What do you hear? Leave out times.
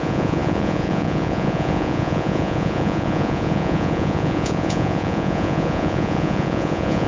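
A fan running with a steady hum, with a few light clicks of a spatula against the pan.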